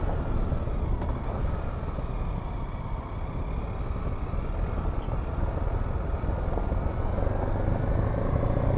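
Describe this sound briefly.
Kawasaki KLX dual-sport motorcycle's single-cylinder engine running at low speed while riding over a rocky track of loose pebbles.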